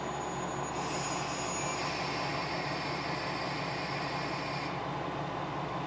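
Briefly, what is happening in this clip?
Diesel railcar's engine idling steadily while the train stands at the station.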